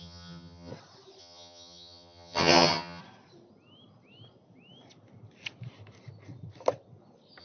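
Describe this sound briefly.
Small birds chirping.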